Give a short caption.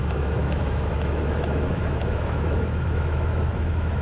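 1926 Ford Model T roadster driving steadily on a gravel road: its four-cylinder flathead engine running at an even speed under a steady low rumble of wind and tyres on gravel.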